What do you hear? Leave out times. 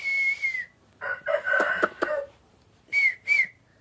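Repeated breathy whistling, short notes in quick twos and threes and a couple of longer held notes, as if calling to a bird.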